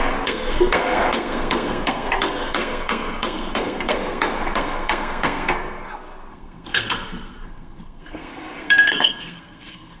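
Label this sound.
hammer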